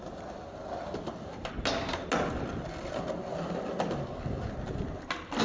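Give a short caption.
Skateboard wheels rolling on concrete.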